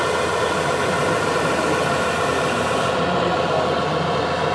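O scale model railbus (Autorail Micheline) pulling away on narrow-gauge track with a steady diesel-engine running sound. A high hiss lies over it and cuts off about three seconds in.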